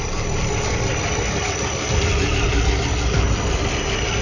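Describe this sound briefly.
Radio-controlled 4x4 pickup truck crawling through mud, its motor and drivetrain whining steadily, louder in surges as the throttle is worked.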